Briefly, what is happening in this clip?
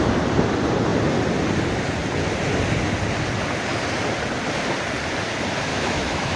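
Small sea waves washing and breaking onto a sandy, pebble-strewn shore in a steady surf wash.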